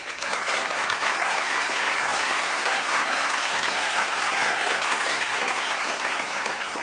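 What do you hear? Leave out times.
Theatre audience applauding the actors' curtain call.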